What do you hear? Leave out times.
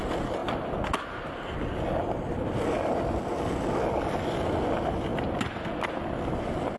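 Skateboard wheels rolling steadily over rough tarmac and concrete.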